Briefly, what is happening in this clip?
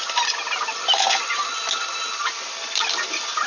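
An icepick poking and scraping at the rim of a plastic pail: a few sharp clicks and knocks with short squeaky plastic scrapes between them.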